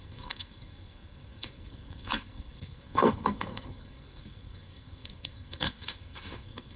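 Scissors snipping the tips off two lipsticks: a few short sharp snips and clicks, the loudest in a cluster about two to three and a half seconds in. Two more sharp clicks follow later.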